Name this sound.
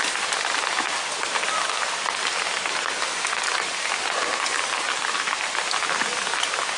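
ticks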